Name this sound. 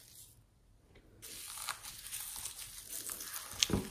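slime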